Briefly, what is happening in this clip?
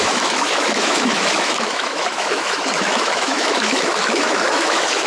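A shallow trout creek rushing over riffles close by, a steady, even wash of running water.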